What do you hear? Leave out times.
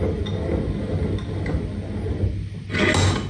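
A new Eclipse 4-inch cast bench vise being worked by its screw handle, the jaws winding smoothly with a low mechanical turning sound. Several sharp metal clanks come from the handle and vise.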